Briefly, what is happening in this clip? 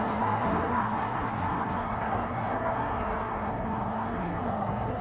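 Continuous traffic noise of lorries and cars passing on a dual carriageway: tyre roar and diesel engine noise swelling and easing as each vehicle goes by, with a low steady engine drone from a passing truck in places.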